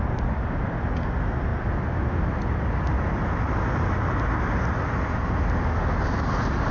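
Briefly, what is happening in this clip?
City street traffic noise.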